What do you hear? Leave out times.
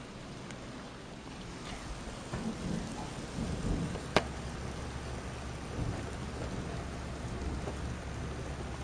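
Heavy rain falling steadily during a thunderstorm.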